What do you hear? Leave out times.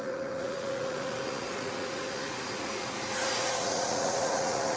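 Dyson DC33 vacuum cleaner running on carpet: a steady motor whine under a rushing air hiss that swells and fades several times as the nozzle moves over the pile.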